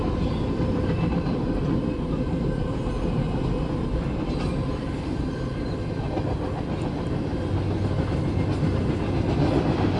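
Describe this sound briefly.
Freight cars of a CSX mixed freight train rolling past at close range: a steady rumble of steel wheels on the rails that swells and eases a little, with a few sharp clicks in the later part. Heard from inside a stopped car.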